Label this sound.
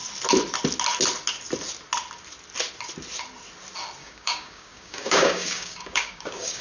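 plastic toys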